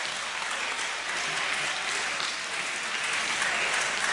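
Live wrestling crowd applauding steadily.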